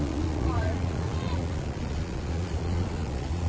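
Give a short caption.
Steady rushing background noise with a deep rumble underneath, and faint voices in the distance.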